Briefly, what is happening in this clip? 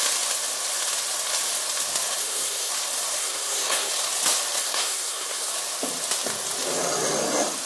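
Diced onion and sage sizzling in oil in a nonstick pan, stirred with a wooden spatula that scrapes across the pan.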